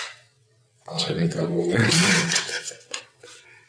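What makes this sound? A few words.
voice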